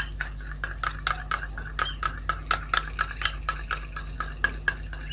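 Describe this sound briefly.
Metal spoon stirring in a small stainless steel bowl, clinking quickly and regularly against the side while mixing bird hand-feeding formula with hot water to break up lumps.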